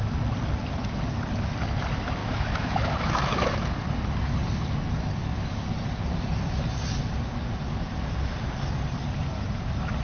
和平島, Keelung City - On the coast
Sound of the waves, Shipbuilding Factory Sound
Zoom H2n MS+XY +Sptial Audio